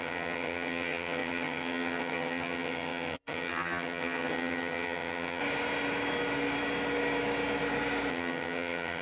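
Air-conditioning equipment running with a steady hum and whir. It cuts out for an instant about three seconds in, and a brief louder noise follows just after.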